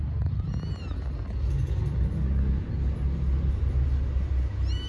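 Kitten meowing twice, short high-pitched mews that rise and fall, one about a second in and one near the end, over a low steady rumble.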